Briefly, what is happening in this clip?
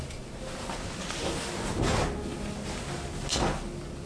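Several short, sharp knocks of objects being lifted and set down on a table while a tablecloth is laid over it.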